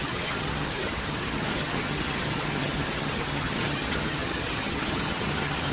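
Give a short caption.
Steady rainfall, an even hiss of rain landing on wet ground and surfaces, with four sharp ticks of drops standing out above it.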